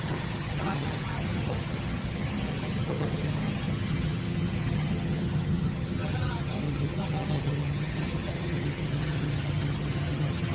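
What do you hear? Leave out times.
Steady rushing background noise with a low rumble under it, and indistinct voices now and then.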